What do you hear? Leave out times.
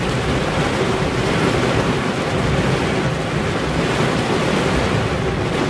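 Heavy rain falling steadily, a dense hiss that eases slightly a couple of times.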